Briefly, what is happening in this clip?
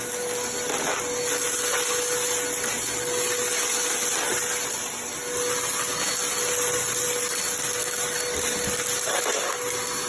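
Upright bagless vacuum cleaner running over carpet: a steady motor whine with a hiss of rushing air. Irregular sharp clicks and crackles sound as scattered dry crumbs rattle up into the nozzle.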